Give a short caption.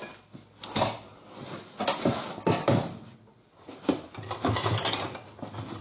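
Manual tire changer being worked by hand: repeated metal clanks and knocks as the steel bead breaker and mount/demount bar are levered against the wheel rim, with the rubber tire scraping and sliding as its bead is pried off.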